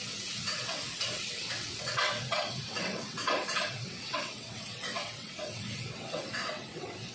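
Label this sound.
wok stir-frying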